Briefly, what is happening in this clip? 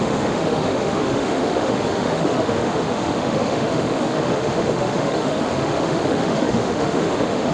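Glacier meltwater running through a snow-and-ice cave: a steady, even rush of water that never changes.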